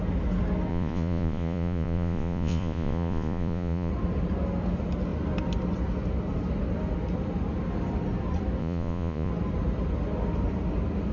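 Steady cabin noise inside an Airbus A319 taxiing: a constant low rumble and hum from the jet engines at low thrust, with a few faint clicks.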